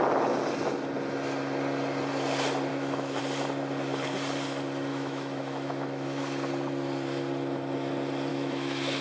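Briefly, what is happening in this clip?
The motor of a small open boat running steadily at cruising speed, with a constant drone. The hull rushes through choppy sea and wind hits the microphone.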